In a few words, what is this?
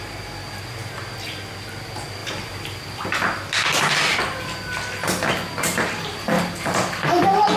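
pouring oil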